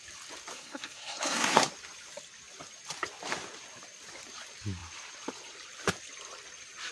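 Footsteps and shoe scuffs on a rocky, leaf-covered dirt trail, as scattered clicks and knocks. A longer rustling scrape comes about one and a half seconds in, a short grunt near five seconds, and a sharp knock about a second later.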